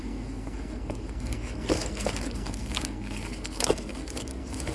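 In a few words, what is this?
rustling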